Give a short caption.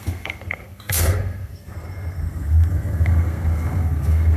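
Passenger lift built in 2012 in operation.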